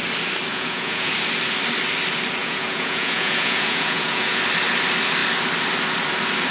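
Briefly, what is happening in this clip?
Combine harvester harvesting corn with a tractor and grain cart alongside: the steady running of the combine's engine and threshing machinery.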